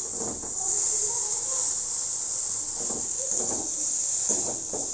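Mashed potatoes frying in a steel wok with a steady high sizzle, and a metal spatula scraping and pressing against the pan in a few irregular strokes as the boiled potatoes are broken up.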